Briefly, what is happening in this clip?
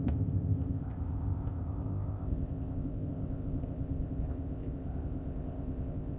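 Car engine and road noise heard from inside the cabin while driving: a steady low drone with an even hum.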